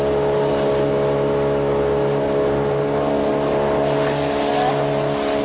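Dinghy outboard motor running at a steady speed, holding one even pitch.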